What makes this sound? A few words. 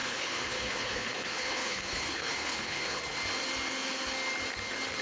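hand mixer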